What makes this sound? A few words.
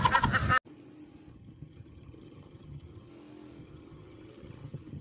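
duck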